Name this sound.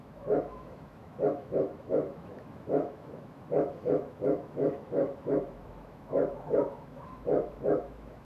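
animal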